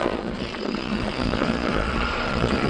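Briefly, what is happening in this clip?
YT Capra full-suspension mountain bike descending a dirt trail: a steady rush of tyres on dirt with constant rattling from the bike, and sharper knocks as it hits bumps.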